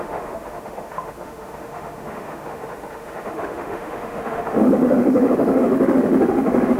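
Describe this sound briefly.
Steam locomotive approaching.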